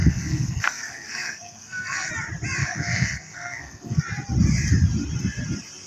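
Crows cawing repeatedly in short calls. Under them come three spells of low rumble, which are the loudest sound, and a steady high hiss runs throughout.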